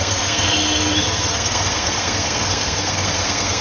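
Auto-rickshaw engine running steadily, heard from inside the passenger cabin.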